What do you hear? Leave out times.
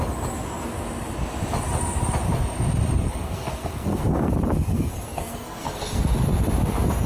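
Tokaido Shinkansen N700A trainset running past at low speed, its wheels rumbling and clattering over the rails.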